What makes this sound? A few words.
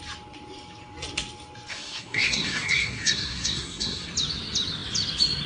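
birds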